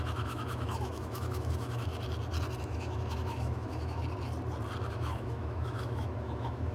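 Manual toothbrush scrubbing teeth: quick, steady back-and-forth brushing strokes.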